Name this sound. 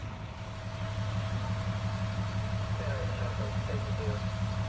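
fire truck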